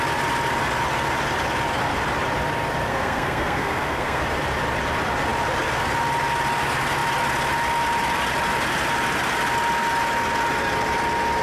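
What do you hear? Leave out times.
Heavy diesel truck engine idling steadily, a low even rumble with a thin high whine held on top.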